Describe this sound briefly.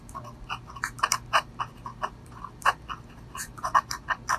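Brause Steno index-finger steel dip-pen nib scratching across paper while writing Korean by hand.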